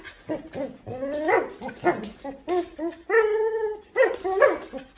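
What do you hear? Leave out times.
Husky vocalising while tugging on a rope toy: a fast run of short calls that rise and fall in pitch.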